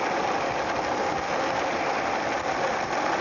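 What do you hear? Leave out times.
Skateboard wheels rolling over asphalt at speed.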